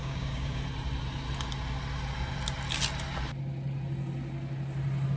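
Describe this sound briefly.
Fendt tractor's diesel engine running steadily with a low, even hum, heard beside the baler-wrapper it powers.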